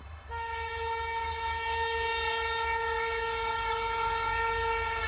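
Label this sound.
train horn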